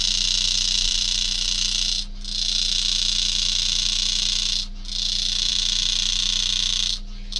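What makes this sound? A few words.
engraving handpiece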